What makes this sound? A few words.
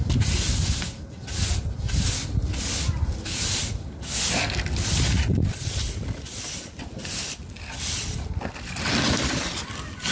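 broom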